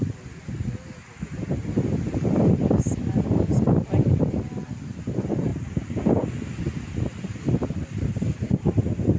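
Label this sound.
wind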